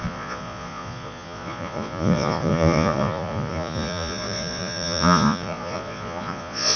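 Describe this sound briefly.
Scuba diver breathing through a regulator underwater: a hiss on each inhale.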